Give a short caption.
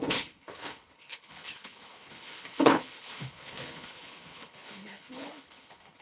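Clear plastic saree packaging crinkling and rustling as packed sarees are handled and opened, with scattered sharp crackles.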